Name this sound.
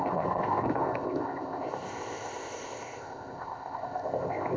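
scuba regulator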